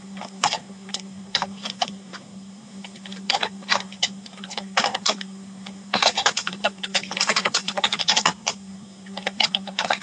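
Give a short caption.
Typing on a computer keyboard: quick runs of keystrokes broken by short pauses, over a faint steady hum.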